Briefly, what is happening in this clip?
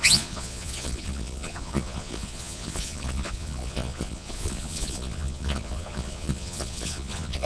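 Oars being worked in an inflatable PVC rowing boat: irregular knocks and splashes from the oars and oarlocks over a steady low rumble.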